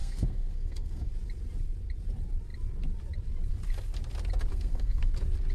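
Steady low rumble of a car's engine and tyres on a wet road, heard from inside the cabin.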